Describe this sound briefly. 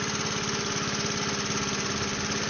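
Briggs & Stratton 3 HP horizontal-cylinder engine of a 1970s John Deere 20-inch push mower, fitted with a new muffler, running steadily with an even, rapid beat of firing pulses.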